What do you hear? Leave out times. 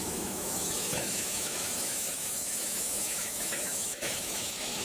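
Long-handled steel ladle scraping and knocking around a hot steel wok that still holds water, the water on the hot metal hissing into steam.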